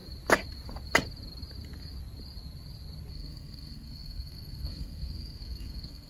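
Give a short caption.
Crickets trilling steadily and faintly in the night.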